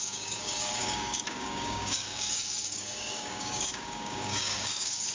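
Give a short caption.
Multi-lane automatic granule filling and packing machine running.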